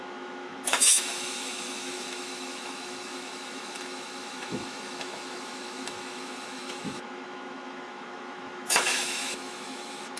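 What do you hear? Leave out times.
Small metal tools and steel stock clicking and tapping on a workbench as a steel rule and combination square are handled, over a steady machine hum.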